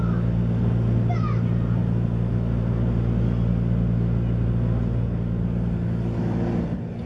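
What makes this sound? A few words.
blower fan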